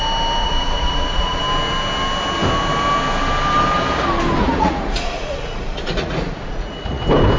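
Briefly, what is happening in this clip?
R32 subway train running on the rails, its motor whine climbing slowly in pitch.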